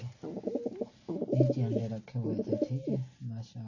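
Domestic pigeon cooing at its nest, a run of warbling coos from about half a second in to about three seconds in.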